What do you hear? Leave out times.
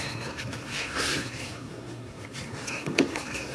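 Sheets of patterned scrapbook paper being handled and slid over one another on a cutting mat: soft rustling and swishing, with a few light taps.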